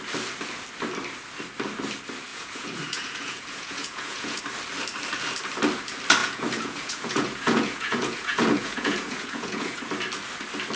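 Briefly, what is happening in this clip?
A cloth duster rubbing marker ink off a whiteboard in repeated back-and-forth wiping strokes.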